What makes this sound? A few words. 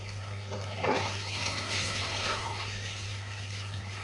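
tap water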